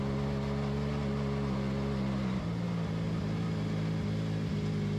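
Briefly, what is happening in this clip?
Yamaha MT-09 three-cylinder motorcycle engine in a kartcross car.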